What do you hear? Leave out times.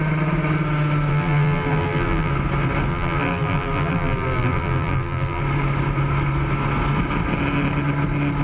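Racing kart engine heard onboard.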